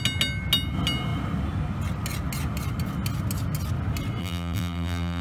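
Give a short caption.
Wide metal spatula scraping and stirring egg masala across a large flat iron griddle, in repeated strokes.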